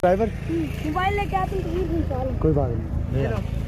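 Voices talking over the low, steady hum of a car engine running close by; the hum cuts off at the end.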